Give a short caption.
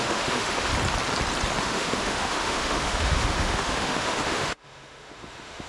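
Heavy rain pouring steadily.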